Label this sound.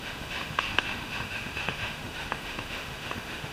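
fireworks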